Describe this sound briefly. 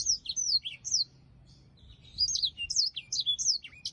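Black-throated canary singing.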